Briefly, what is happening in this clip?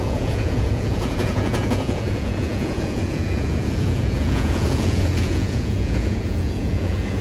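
CN double-stack intermodal container train rolling past: a steady rumble and clatter of steel wheels on the rails.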